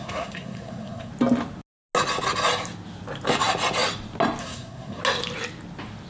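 Chef's knife cutting squid tentacles on a wooden cutting board: a handful of irregularly spaced knife strikes on the board. The sound drops out completely for a moment about one and a half seconds in.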